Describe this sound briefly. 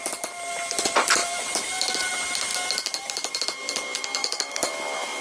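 Wooden mallet rapidly tapping a steel chisel as it chops into a hardwood block, wood splitting away in chips.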